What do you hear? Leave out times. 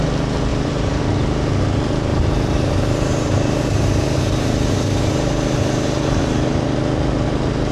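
A running motor's steady, unchanging hum, with constant low droning tones over an even background hiss.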